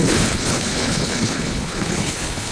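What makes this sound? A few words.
wind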